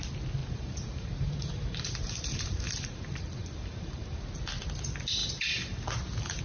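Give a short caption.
Sticky clicks and plastic crinkles as slime is squeezed out of a plastic piping bag onto wet slime.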